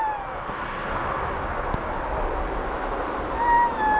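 Wolves howling: several drawn-out howls that slowly fall in pitch, overlapping at different pitches, with one clearer and louder howl near the end. A steady hiss sits beneath them.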